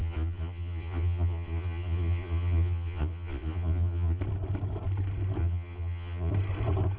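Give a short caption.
Mountain bike running fast downhill over a dirt and gravel trail, heard from a low-mounted action camera: a steady, loud rumble of knobby tyre on gravel and wind on the microphone, with the bike rattling over the bumps.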